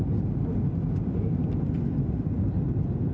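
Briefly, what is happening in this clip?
Steady low rumble inside the cabin of a Boeing 737-800 on landing approach with flaps extended: airflow and its CFM56 engines, even in level throughout.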